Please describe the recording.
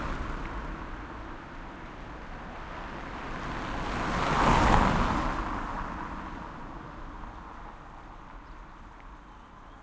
BG SaSc Car Passes Cobble Street Road Medium Speed Berlin
Car Passes Cobble Street Road Medium Speed Berlin
Berlin, Car, Cobble, Medium, Passes, Road, Speed, Street